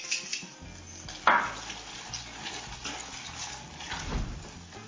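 Silicone spatula stirring and scraping thick cheese sauce around a stainless steel saucepan, in a run of irregular strokes over a steady hiss. The sauce is thickening to the point of catching slightly on the bottom.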